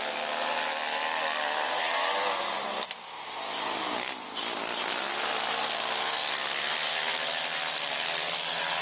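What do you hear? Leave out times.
A pack of racing ATV engines revving hard, their pitch rising and falling as the quads pass the trackside in waves.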